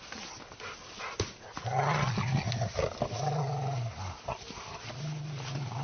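Rottweiler growling in a run of low growls, each under a second long, starting about two seconds in, while he tugs at a rubber tyre in play. A single sharp knock sounds about three seconds in.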